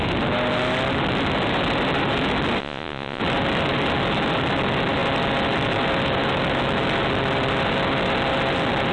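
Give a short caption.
Model aircraft engine running in flight, heard from a camera mounted on the plane: a steady engine drone under heavy, loud wind rush.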